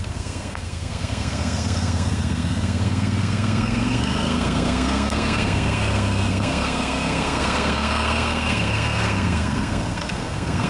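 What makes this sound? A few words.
motorcycle engine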